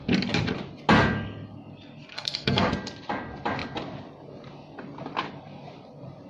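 Irregular knocks, clicks and plastic rustling as small medicine packets and objects are handled and set down on a counter, with the sharpest knock about half a second in.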